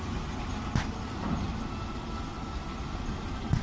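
A locomotive runs at idle with a steady low rumble. Two sharp knocks sound about a second in and near the end, roughly three seconds apart.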